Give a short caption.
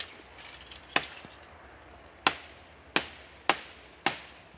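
A hand-swung blade chopping into a tree's branch, sharp woody strikes.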